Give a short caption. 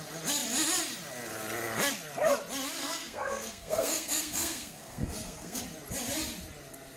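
Kyosho FO-XX GP's small nitro glow engine revving up and down as the RC truck is driven over grass, its pitch rising and falling with the throttle.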